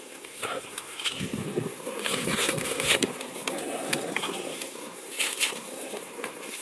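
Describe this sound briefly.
A person eating by hand, biting and chewing close to the microphone.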